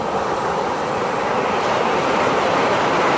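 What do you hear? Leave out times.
Sea surf on a sandy beach: a wave breaking and washing up.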